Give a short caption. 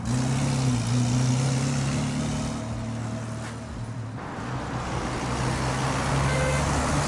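Early Moskvich 2140's four-cylinder engine running while the car is driven, over heavy road and wind noise.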